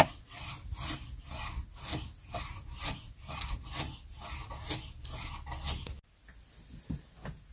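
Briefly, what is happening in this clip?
Kitchen knife chopping and slicing vegetables on a wooden cutting board.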